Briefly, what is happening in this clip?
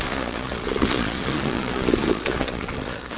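Wind buffeting the microphone of a camera riding on a mountain bike descending a dirt trail, mixed with tyre roll on dirt and frequent knocks and rattles from bumps.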